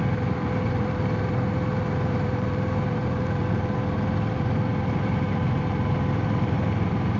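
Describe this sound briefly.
JR Central 383 series electric train's onboard equipment running.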